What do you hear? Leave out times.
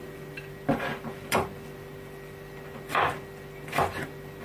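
Kitchen knife slicing a carrot into sticks on a cutting board: about eight sharp, separate cuts at an uneven pace, each blade stroke knocking on the board.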